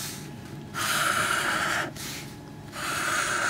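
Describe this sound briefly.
Felt-tip marker drawing straight lines on notebook paper.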